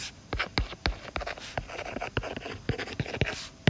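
Stylus writing on a tablet touchscreen: a quick run of light taps and short scratchy strokes, fairly quiet.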